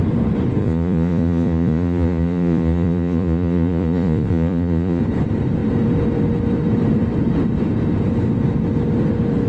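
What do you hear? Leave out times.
Airbus A320neo cabin noise in flight: the steady, loud roar of the jet engines and airflow heard from inside the cabin, with a faint steady tone over it.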